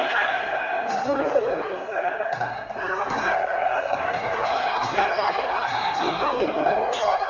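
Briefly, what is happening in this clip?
A basketball bouncing on a hardwood gym floor during play, under a steady mix of players' and onlookers' voices echoing in the hall.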